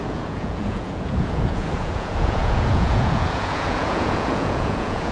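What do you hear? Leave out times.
Ocean surf washing and breaking over a rocky shoreline, in continuous swells, with wind buffeting the microphone.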